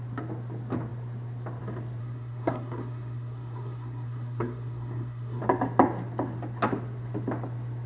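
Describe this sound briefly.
Scattered light knocks and clicks of a clear plastic filter canister being handled and fitted to a reactor housing.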